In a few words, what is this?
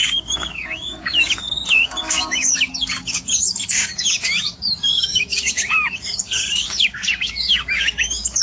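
songbird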